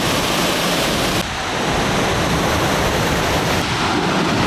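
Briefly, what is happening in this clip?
Waterfall: a loud, steady rush of falling water. Its tone shifts abruptly a few times.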